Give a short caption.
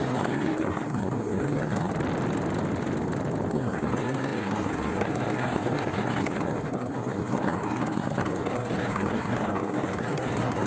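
Steady loud drone of a paramotor trike's engine and propeller in flight, mixed with wind rushing over the microphone.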